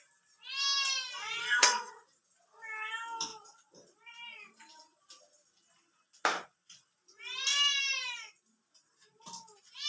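A domestic cat meowing over and over, about six drawn-out meows that each rise and fall in pitch. Two sharp clicks or knocks come between them, the louder one just past the middle.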